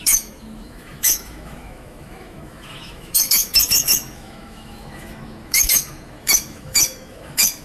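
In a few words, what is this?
lovebird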